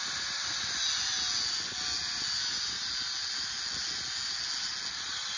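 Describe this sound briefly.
Corded angle grinder with a cutting disc cutting through the steel wires of a hog panel.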